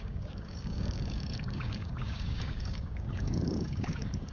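Wind rumbling on the microphone and water lapping at the shoreline rocks, with the intermittent high whir of a Daiwa BG2000 spinning reel being cranked to bring in a hooked fish.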